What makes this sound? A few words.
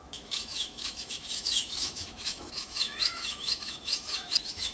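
knife cutting cake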